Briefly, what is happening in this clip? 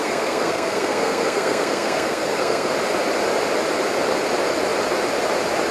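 Onboard sound of an RC delta flying wing in flight: a steady rush of wind and propeller noise, with a faint motor whine that comes and goes.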